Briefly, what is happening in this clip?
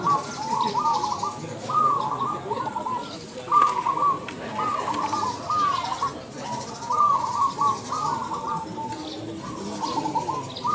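Many caged zebra doves (perkutut) cooing at once, their repeated short trilled coo phrases overlapping continuously, over low background noise.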